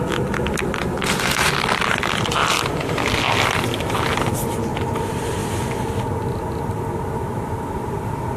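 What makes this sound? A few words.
footsteps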